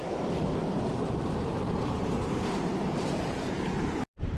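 Steady rushing of surf washing onto the sand, mixed with wind buffeting the microphone. The sound cuts out for an instant near the end.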